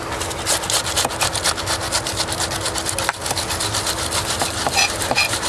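Food being grated on a metal box grater in quick, repeated rasping strokes.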